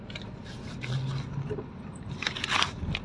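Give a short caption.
Steady low rumble of a moving car heard from inside the cabin.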